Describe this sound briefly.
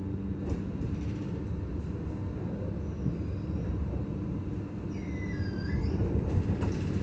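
Ride noise inside a Sydney L2 light rail vehicle (Alstom Citadis X05 tram) running on street track.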